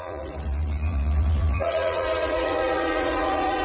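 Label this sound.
train horn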